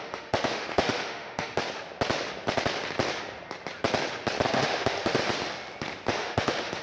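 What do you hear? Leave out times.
Fireworks going off in a dense, continuous barrage.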